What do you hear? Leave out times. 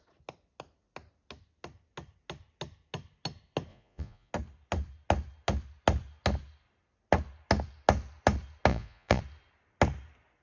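Hammering a corrugated ondulin roofing sheet onto a log wall.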